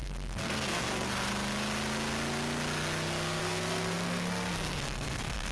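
1978 GMC pickup's engine pulling hard under acceleration, heard loud from inside the cab: its note climbs steadily for about four seconds, then drops away about five seconds in.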